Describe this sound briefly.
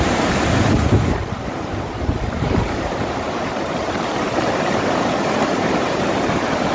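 Steady rush of floodwater.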